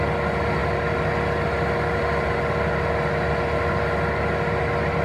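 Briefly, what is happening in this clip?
Bobcat 873 skid steer loader's diesel engine running steadily while its backhoe attachment is worked.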